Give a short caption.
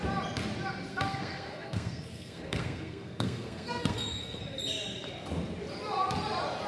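A basketball being dribbled and bouncing on a hardwood gym floor, with players and spectators calling out, all echoing in a large gym.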